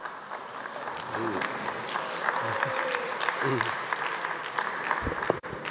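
Audience applauding, with a voice faintly heard over the clapping. Near the end, a few low thumps from the lectern microphones being handled.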